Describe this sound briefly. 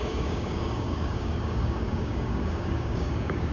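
Freight train rolling past on the rails: a steady low rumble of wagons.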